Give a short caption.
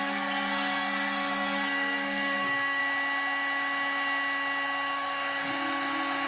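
CNC router spindle with an end mill cutting a shallow square pocket in MDF, a steady high spindle whine over the cutting noise.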